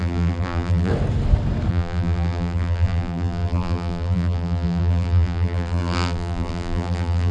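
Steady low rumble of harbour background noise, with a short hiss about six seconds in.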